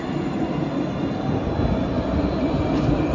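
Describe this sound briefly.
Alstom Citadis tram pulling away from a stop and rolling past on its rails: a low rumble that grows steadily louder, with faint high electric tones above it.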